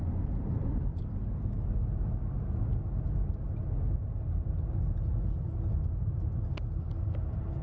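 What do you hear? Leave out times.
Steady low rumble of road and engine noise inside a moving car, with a few light clicks.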